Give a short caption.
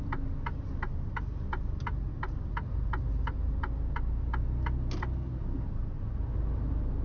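Low, steady rumble of a Mercedes-Benz Actros truck on the move, heard from inside the cab.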